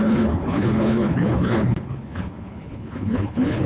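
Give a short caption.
Monster truck's supercharged V8 revving in short bursts as it drives, over the din of a stadium crowd.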